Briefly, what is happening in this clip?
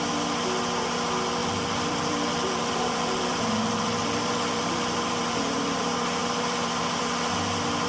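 Large generator-set engine running steadily at constant speed.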